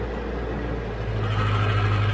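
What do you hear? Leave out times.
Branson 5220 tractor's diesel engine running steadily under load as its grapple root rake drags roots and brush through the soil.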